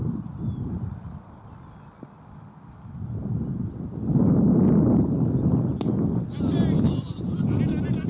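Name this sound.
voices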